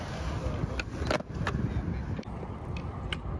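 Skateboard wheels rolling over rough concrete with a steady rumble, broken by several sharp clacks of the board, the loudest about a second in.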